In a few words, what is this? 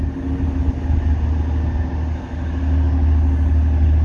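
diesel train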